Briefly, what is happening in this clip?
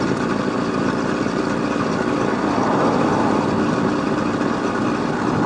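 Motorcycle engine running under way, with wind noise rushing over the microphone.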